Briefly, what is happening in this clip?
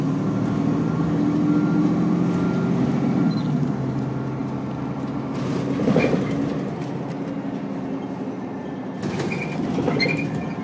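Cabin sound of a Nova Bus LFS diesel transit bus with a Cummins L9 engine and Allison six-speed automatic.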